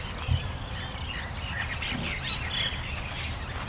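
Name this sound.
birds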